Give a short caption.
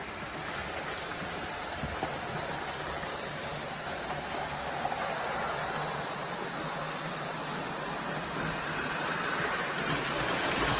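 O scale three-rail model trains running on tubular metal track.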